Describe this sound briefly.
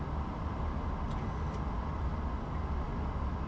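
Steady flight-deck noise in an Airbus A340-600 during push-back: a constant low hum under an even rush of air, with faint steady tones above it.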